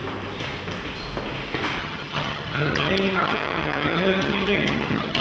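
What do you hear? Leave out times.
Men's voices talking, unclear and overlapping, with scattered short taps and knocks.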